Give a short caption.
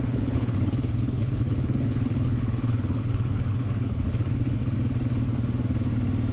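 ATV (quad bike) engine running steadily under way, heard from the rider's seat.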